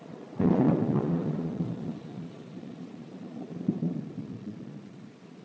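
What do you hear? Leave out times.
Thunderstorm.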